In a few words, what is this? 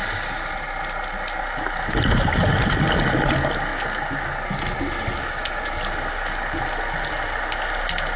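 diver's bubbles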